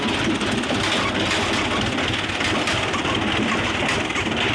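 Fiat 640 tractor's diesel engine running steadily, heard from the driver's seat.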